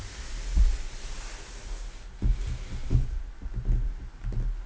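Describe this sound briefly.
Lace-gloved hands brushing and pressing on the paper pages of a large open book: a soft papery rustle early on.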